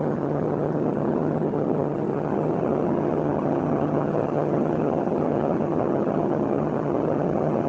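Steady rush of a flooded river's current running high along the bank.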